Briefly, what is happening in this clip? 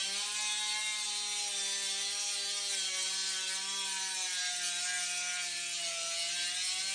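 Pneumatic cut-off tool with a small abrasive disc whining as it cuts through a car's front fender, its pitch wavering as the load changes.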